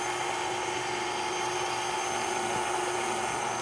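KitchenAid stand mixer's motor running at a steady speed, its flat beater mixing flour into a yeast, egg and butter dough; an even motor hum with a steady whine.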